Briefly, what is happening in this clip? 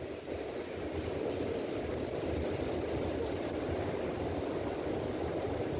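Rough sea surf breaking and washing in foam over a beach of rounded boulders, a steady rush of water, with wind gusting on the microphone as a low rumble.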